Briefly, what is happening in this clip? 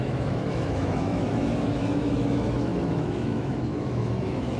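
A field of modified race cars' V8 engines running at racing speed on an oval track. The engine pitch rises and falls over and over as the cars come around the track and pass.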